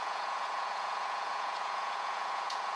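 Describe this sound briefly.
Bare small electric motor of a cordless mini angle grinder, out of its housing, starting and stopping in about a dozen short bursts.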